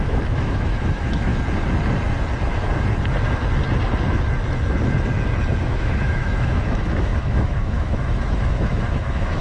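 Wind buffeting the microphone of a camera carried on a moving mountain bike, a loud steady rumble with the bike's rattle over the trail, turning rougher with many small knocks near the end.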